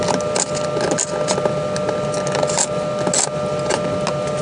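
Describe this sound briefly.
Small metal parts clinking and tapping as a winch solenoid pack on its steel bracket is handled and worked on by hand, with nuts and washers knocking against the bracket and bench.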